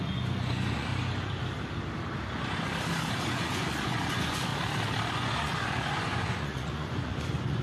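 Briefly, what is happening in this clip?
Steady road traffic noise.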